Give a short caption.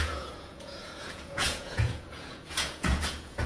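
Hands and bare feet thudding on an exercise mat over a tiled floor during fast repeated burpees.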